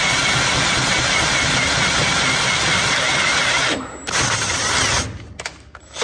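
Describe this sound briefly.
Power drill running steadily as a bit opens up a hole in the soft metal case of a Hydro-Gear EZT 2200 transmission.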